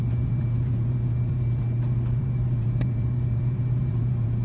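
A steady low hum, with a few faint clicks of laptop keys being typed, the sharpest about three seconds in.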